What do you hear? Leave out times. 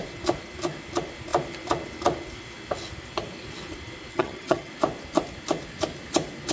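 Chef's knife slicing bone-in gizzard shad sekkoshi-style on a plastic cutting board.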